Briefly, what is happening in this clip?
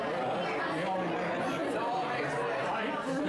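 Crowd chatter: many people talking over one another in a large hall, no single voice standing out.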